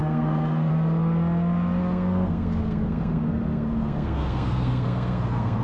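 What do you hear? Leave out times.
A race car's four-cylinder engine heard from inside the cabin under racing load.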